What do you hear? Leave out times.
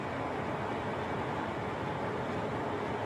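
KiHa 40 diesel railcar standing at a platform with its engine idling, a loud steady rumble that does not change.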